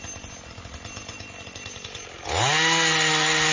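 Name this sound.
chainsaw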